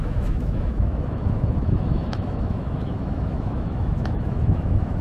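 Wind buffeting the microphone outdoors, an uneven low rumble that rises and falls in gusts.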